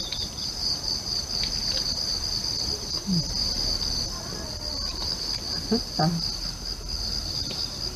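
A steady, high-pitched chorus of insects with a fast pulsing.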